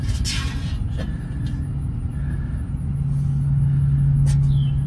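Outdoor unit of an old Gibson R22 heat pump running with a steady low hum that grows louder about halfway through. A couple of faint clicks come early on.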